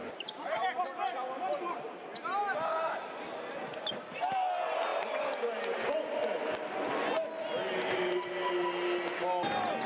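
Arena court sound during a college basketball game: a basketball bouncing on the hardwood, sneakers squeaking, and players' and crowd voices over the hall's echo. A steady held tone sounds for about a second near the end.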